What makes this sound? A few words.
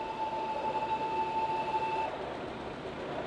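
steam locomotive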